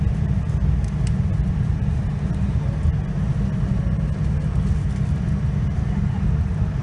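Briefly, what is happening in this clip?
Steady low rumble of a Boeing 787-9 airliner cabin standing on the ground, its air conditioning and systems running, with a faint steady tone above it and a few faint clicks.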